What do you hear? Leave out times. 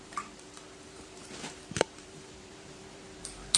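A crow's bill pecking at an apple and its claws on a metal tabletop: scattered sharp clicks and taps, first a quick cluster.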